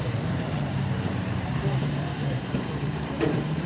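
Modified stock car engines running steadily on a dirt oval track, a low even drone with faint voices mixed in.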